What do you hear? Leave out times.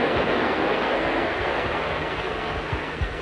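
Sea surf washing against coastal rocks.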